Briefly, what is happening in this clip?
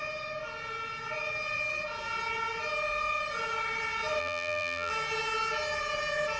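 Two-tone emergency-vehicle siren of the German kind, steadily alternating between a high and a low note, sounding for a blue-lit police van at a model street fire.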